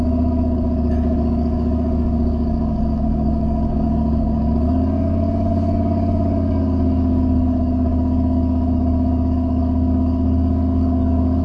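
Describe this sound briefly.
Turbocharged LS V8 heard from inside the cab, running steadily at cruise.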